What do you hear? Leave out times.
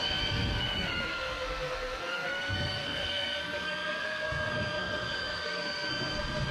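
Electric deep-drop fishing reel's motor whining steadily as it winds a fish up from deep water, its pitch wavering slightly up and down.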